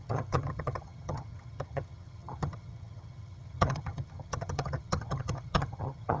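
Computer keyboard keys clicking faintly as text is typed into a form: a few scattered keystrokes, then a quicker run of keystrokes from about four seconds in.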